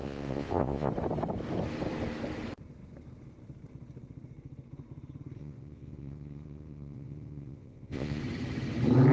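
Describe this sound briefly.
Motorcycle engine running on the road under heavy wind noise on the microphone.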